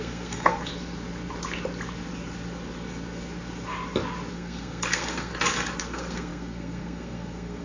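A few light knocks and brief scrapes as a plastic bottle of matte acrylic varnish is handled and set down on a granite countertop, over a faint steady hum.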